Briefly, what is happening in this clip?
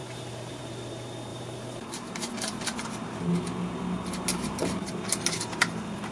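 Small precision screwdriver turning tiny screws into a 3D-printed plastic cap on an acrylic tube.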